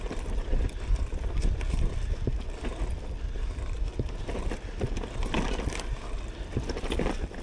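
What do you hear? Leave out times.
Gravel bike (CUBE Cross Race Pro) rolling over a rough dirt trail: a steady rumble of tyres on dirt, with frequent irregular knocks and rattles as the bike jolts over bumps.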